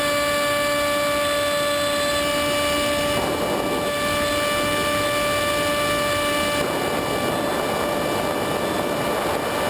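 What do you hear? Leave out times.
Electric motor and propeller of a Multiplex EZ Star RC plane running with a steady whine, heard from the onboard camera.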